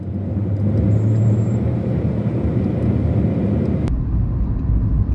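Steady road and engine noise of a moving vehicle in traffic, heard from on board. About four seconds in, the sound turns abruptly duller, with more low rumble.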